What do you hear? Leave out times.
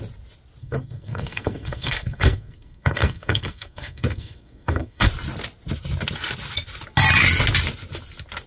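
Brown paper rustling as it is handled and laid out, with small metal parts (aluminium channel pieces and threaded rods) clinking as they are picked up and set down. A long stretch of rustling comes first.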